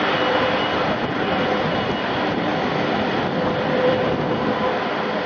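Boeing 747-400ERF freighter's four jet engines running at taxi thrust. The jet noise is steady, with a faint whine running through it.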